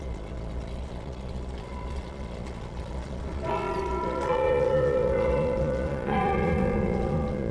On the center of Copenhagen, distant sound of the bells, ringing 9AM. The courthouse walls make a curious reverberation.
18 April, 09:00